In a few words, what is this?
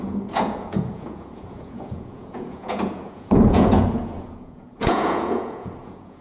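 door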